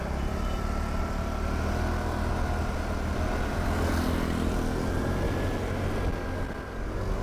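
Motorcycle running steadily on the road, its engine under a heavy low rumble of wind on the rider's microphone.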